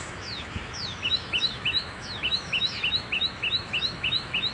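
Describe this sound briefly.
Two sharp clicks.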